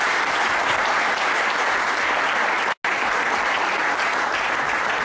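A roomful of people applauding steadily, with a brief dropout about two and a half seconds in.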